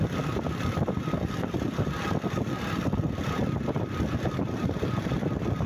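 A vehicle's engine running steadily, with road and wind noise, heard from on board while moving.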